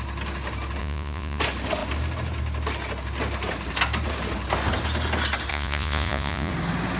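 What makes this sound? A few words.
garbage truck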